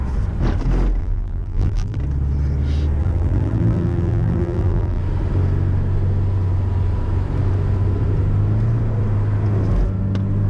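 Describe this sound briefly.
Porsche 718 Cayman's engine heard from inside the cabin under way.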